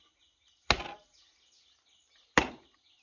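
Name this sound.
machete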